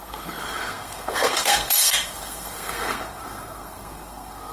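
Air rifle being readied for a shot: a soft rustle, then a quick run of metallic clicks about one and a half seconds in, ending in one sharp snap.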